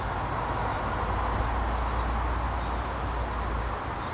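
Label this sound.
ambient noise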